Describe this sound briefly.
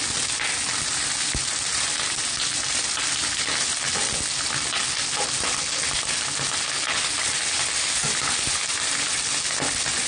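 Beltfish pieces shallow-frying in hot oil in a pan: a steady sizzle with frequent small pops, and metal tongs clicking against the pan as the pieces are turned.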